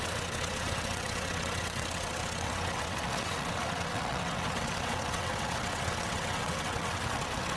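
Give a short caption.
Vintage Case tractor engine running steadily as the tractor pulls a trailed plough.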